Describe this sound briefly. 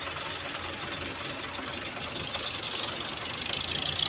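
Belarus tractor's diesel engine running steadily under load while pulling a trolley heaped with earth.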